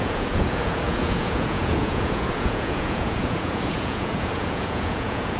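Steady noise of road traffic on the airport's terminal roadway, with wind buffeting the microphone.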